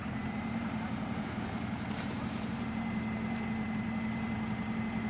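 A 4x4 off-road vehicle's engine idling with a steady, unchanging hum.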